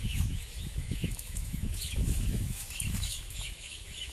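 Nylon cast net being gathered up by hand on grass: rustling of the mesh and scattered light clicks of its edge weights, over an irregular low rumble.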